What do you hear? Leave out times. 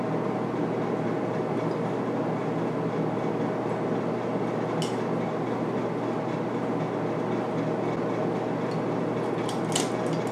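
Scissors cutting through trampoline cloth.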